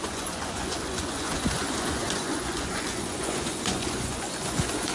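Domestic pigeons cooing, with a few sharp clicks scattered through.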